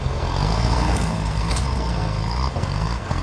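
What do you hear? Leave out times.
Tractor's diesel engine running under load as its front blade pushes out a tree stump, revving up and easing off in three louder surges.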